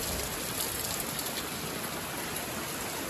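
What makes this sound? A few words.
rain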